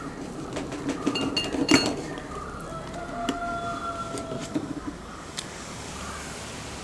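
Chef's knife cutting a lemon in half on a stainless steel tray: quiet knocks and clicks of the blade and fruit against the metal, the sharpest about two seconds in. A faint steady tone sounds for about a second a little past the middle.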